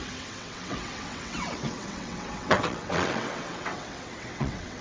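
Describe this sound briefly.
Industrial paper guillotine cutter running.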